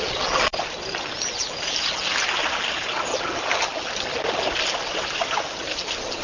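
Water sloshing and trickling at a waterhole as elephants drink and splash, with scattered brief high bird chirps. There is a short break in the sound under a second in.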